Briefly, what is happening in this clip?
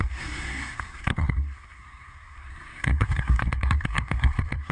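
Arctic Cat 500 ATV's single-cylinder four-stroke engine running under throttle as the quad is ridden, its level rising and falling, with wind buffeting the body-mounted action camera's microphone.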